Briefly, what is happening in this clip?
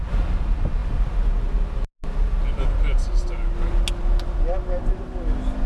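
Lamborghini Huracán LP610-4's 5.2 L V10 heard from inside the cabin, a steady low rumble whose pitch rises and falls several times as the car accelerates and eases off through the corners.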